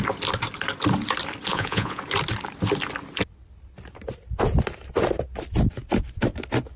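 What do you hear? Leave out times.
Hands pressing, squishing and poking slime.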